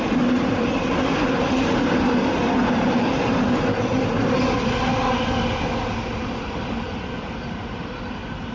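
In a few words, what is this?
train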